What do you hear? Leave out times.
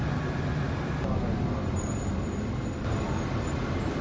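Two short pops.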